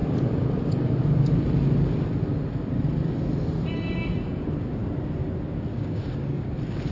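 Steady rumble of passing road traffic. A short high beep sounds about three and a half seconds in, and a plastic bag crinkles faintly as hands rummage in it near the end.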